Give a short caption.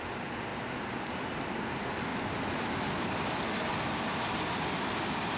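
PKP class EP07 electric locomotive moving along the platform tracks.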